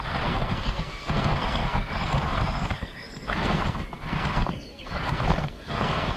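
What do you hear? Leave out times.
Traxxas Summit RC truck driving off-road, its electric motor and drivetrain running in throttle bursts that cut out briefly several times, mixed with the noise of the tyres working over rough ground.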